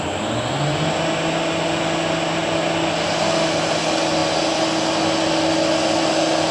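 A steady low mechanical hum over a faint hiss, stepping up slightly about half a second in and growing a little louder.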